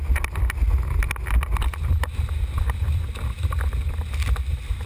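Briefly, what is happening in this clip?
Wind buffeting a GoPro microphone on a windsurf boom, a loud, constant low rumble that rises and falls, mixed with rushing water from a formula windsurf board planing over choppy water.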